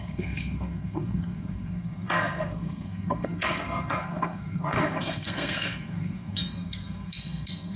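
Small plastic clicks and taps of a bottle and its red cap being handled, coming as scattered single clicks and then a quick run near the end, over a steady high-pitched whine.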